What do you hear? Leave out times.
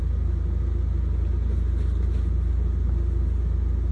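A steady low hum throughout.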